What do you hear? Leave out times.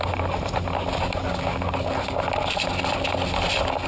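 Camera strapped to a walking dog's harness, picking up irregular ticks, scuffs and rattles as the harness jostles and the dog's paws scrape the dusty dirt trail.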